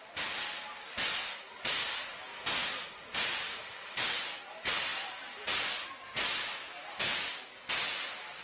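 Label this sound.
steam locomotive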